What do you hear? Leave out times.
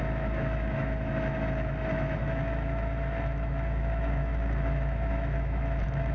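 Jet boat running under way at steady speed, its engine and water jet giving a constant drone over rushing water and spray.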